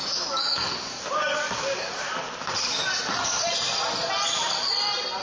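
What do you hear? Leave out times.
Basketball game on a hardwood gym court: the ball bouncing on the floor, short high sneaker squeaks and players' voices calling out, echoing in the large hall.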